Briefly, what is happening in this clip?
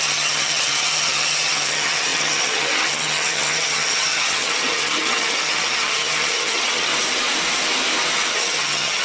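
Electric angle grinder with a wire cup brush running steadily, scouring hardened, brittle old gasket material off the steel cover flange of a rear differential housing.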